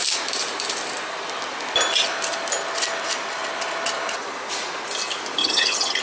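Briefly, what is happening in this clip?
A garlic clove crushed in a metal hand-held garlic press.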